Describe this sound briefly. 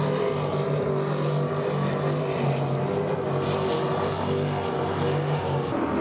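Loud, steady engine drone with a low pitched hum that holds level without rising or falling.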